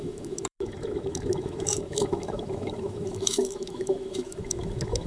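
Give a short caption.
Muffled underwater noise from a camera in its housing.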